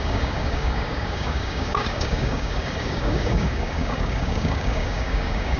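A single sharp click of a stiletto heel striking concrete paving about one and a half seconds in, with a faint second tick just after it, over a steady low rumble.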